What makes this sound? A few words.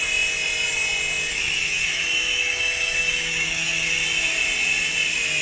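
RC helicopter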